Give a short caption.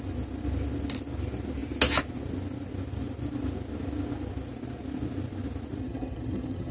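Small screwdriver and screws clacking on a hard desktop as the screwdriver is put down: a light click.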